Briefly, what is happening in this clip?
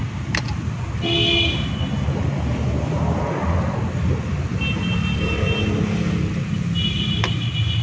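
Background road traffic: a steady low rumble of vehicles with several short horn toots.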